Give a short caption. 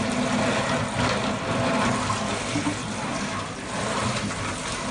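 Metal scoop digging soaked seed out of a plastic tub and tipping it into a growing tray: a wet, hissing rustle of grain.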